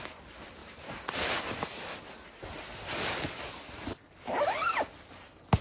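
Nylon hammock fabric and an inflatable sleeping pad swishing and rustling in several strokes as the pad is pushed into the hammock. About four and a half seconds in comes a short squeak that rises and falls in pitch, followed by a single sharp click.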